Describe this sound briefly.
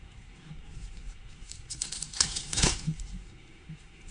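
Foil wrapper of an Upper Deck hockey card pack being torn open and crinkled by hand.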